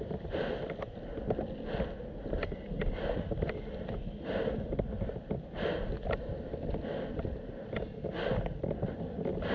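A person breathing hard and evenly, one breath a little more than a second apart, while walking, with light footsteps on dry grass and wind rumble on the microphone.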